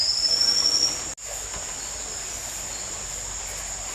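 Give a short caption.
Insects droning steadily at a high pitch.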